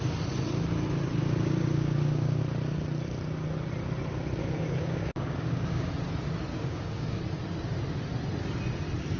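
Loud, steady motor-vehicle and traffic noise, a continuous low rumble that breaks off for an instant about five seconds in.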